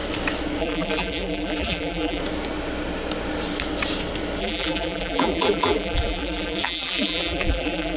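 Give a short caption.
Trading cards and a clear plastic card sleeve being handled.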